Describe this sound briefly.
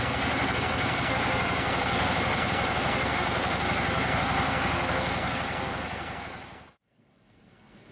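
Band sawmill running and sawing through a large red bayur (Pterospermum) log: a loud, steady machine noise with the hiss of the blade in the wood.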